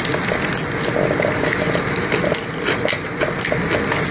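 A mouthful of crispy Popeyes fried chicken being bitten and chewed, with irregular small clicks and crackles from the breading.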